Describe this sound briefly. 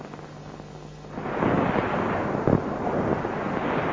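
Old 1950s film soundtrack.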